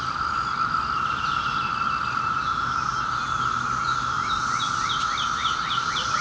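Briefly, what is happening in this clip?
Chorus of Brood X 17-year periodical cicadas.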